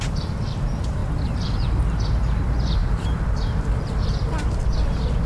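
Birds chirping over and over in short high calls above a steady low rumble, with a few sharp knocks.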